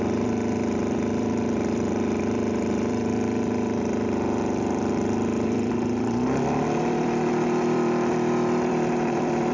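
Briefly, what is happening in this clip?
Drag-racing motorcycle engines running at the line.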